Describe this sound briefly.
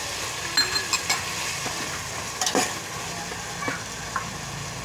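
Pork pieces sizzling in oil in an aluminium pot while a metal ladle stirs them.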